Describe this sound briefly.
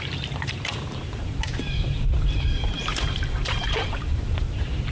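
Small water sounds around a boat on a lake: dripping and lapping, with scattered light clicks and ticks of fishing tackle over a steady low hum.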